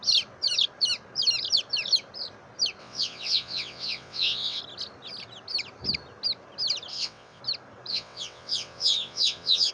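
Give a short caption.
Young chicken chick peeping loudly and insistently.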